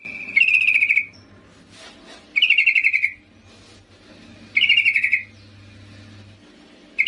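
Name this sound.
bulbul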